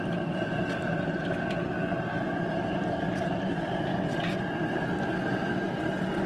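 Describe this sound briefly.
Outdoor propane burner under a crab-boiling pot running with a steady rushing noise and a faint even whistle on top, with a few light knocks.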